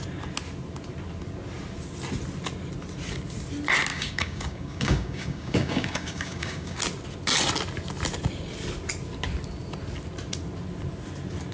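Trading cards and rigid plastic top loaders being handled on a table: soft sliding and rustling with scattered clicks and taps, the sharpest about three and a half seconds in.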